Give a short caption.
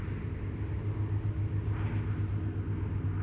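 A steady low mechanical hum, like a motor running.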